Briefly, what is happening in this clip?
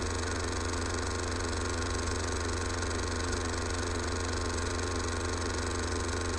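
A 16mm cine projector running: a steady mechanical whirr over a low hum.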